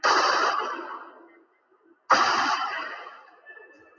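Two pistol shots about two seconds apart, each a sharp crack that dies away over about a second, heard as a TV soundtrack played through classroom speakers with room echo.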